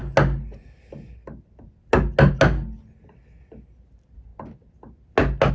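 Wooden mallet striking a wood chisel as it cuts small curled chips into a branch, in quick sharp taps. The taps come in three bunches of two to four, the loudest near the middle and at the end, with faint ticks between them.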